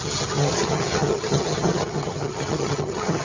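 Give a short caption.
Double-headed steam train, B3 No.130 running behind H3 No.10, on the move: steady running noise with rhythmic wheel clatter and wind on the microphone.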